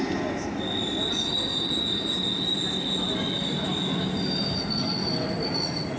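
CFL double-deck passenger train rolling past along the platform with a steady rumble. A high squeal from the train comes in about a second in and moves to a higher pitch near the end.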